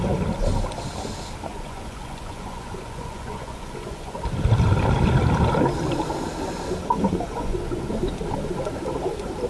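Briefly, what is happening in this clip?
Scuba diver breathing through a regulator underwater.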